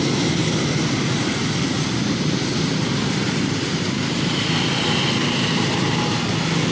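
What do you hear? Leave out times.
Steady low engine drone from a distant motor, growing louder and fading again over the stretch, with a faint higher hiss swelling a few times above it.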